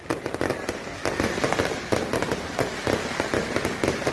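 Aerial fireworks bursting overhead: a dense run of rapid crackling pops and sharp cracks from the sparkling stars.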